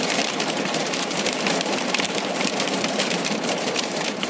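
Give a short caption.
Thunderstorm downpour mixed with small pea-sized hail pelting down.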